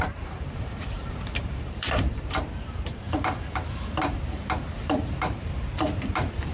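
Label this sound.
knocking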